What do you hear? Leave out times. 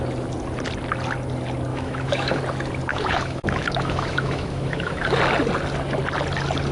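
Kayak under way.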